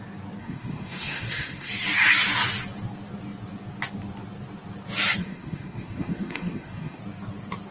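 Two short hissing noise bursts close to the microphone: the first lasts over a second and peaks about two seconds in, the second is brief, a few seconds later. A few faint clicks fall between and after them.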